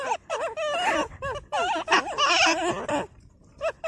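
Marmots giving a rapid series of short, whiny squeals that waver up and down in pitch, with a brief pause about three seconds in.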